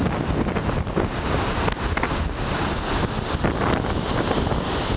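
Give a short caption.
Rain-swollen river rushing through a channel in brown whitewater: a loud, steady rush of water.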